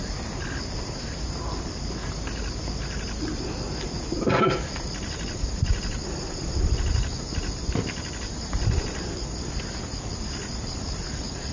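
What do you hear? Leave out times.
Steady high-pitched insect chorus.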